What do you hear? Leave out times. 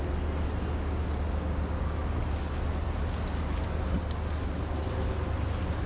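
Steady low rumble of wind buffeting the microphone.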